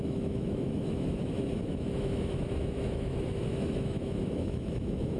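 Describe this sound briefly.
Motorcycle engine running at road speed under heavy wind and road noise, its note slowly rising as the bike gathers speed.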